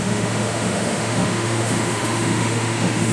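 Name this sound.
ventilation hum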